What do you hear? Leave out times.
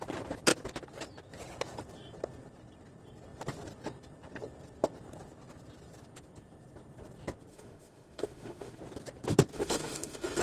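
Plastic shell of a canister vacuum cleaner being handled and fitted back together.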